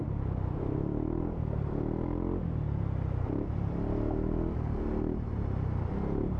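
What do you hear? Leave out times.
Yamaha Aerox 155 scooter's single-cylinder engine running in stop-and-go traffic, its pitch rising and falling as it speeds up and slows, over a heavy low rumble.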